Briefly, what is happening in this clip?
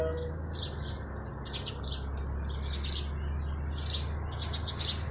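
Birds chirping throughout over a steady low rumble.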